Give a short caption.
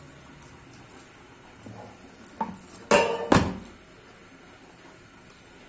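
Metal cookware and utensils clattering in a kitchen: small clinks.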